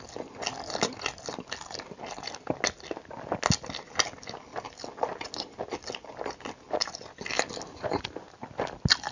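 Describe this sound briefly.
Close-miked chewing of battered fried pork (tangsuyuk) in sauce, with many sharp, irregular crunches throughout.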